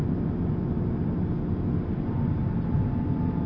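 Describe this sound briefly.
Electric tram running along its track: a steady rumble of wheels on rails under a faint whine from the electric drive.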